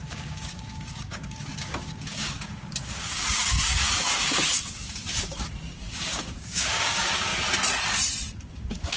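Spray adhesive hissing out in two long bursts, each about a second and a half, the first about two and a half seconds in.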